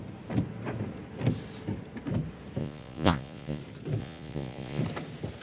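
Car cabin noise: the engine running with a low, steady hum while the car rolls slowly, and a sharp click about three seconds in.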